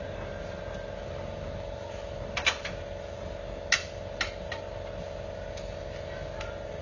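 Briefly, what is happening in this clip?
Steady mechanical hum with a few sharp knocks.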